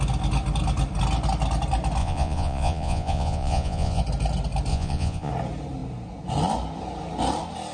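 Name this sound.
car exhaust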